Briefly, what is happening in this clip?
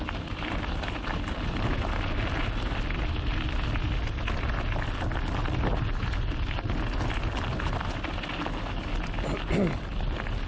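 Mountain bike rolling along a gravel trail: a steady crackling rush of tyres on loose stones and the bike rattling, heard through a GoPro action camera.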